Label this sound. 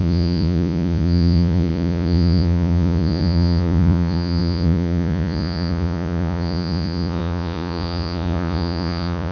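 insect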